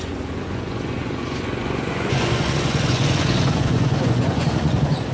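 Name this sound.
motorbike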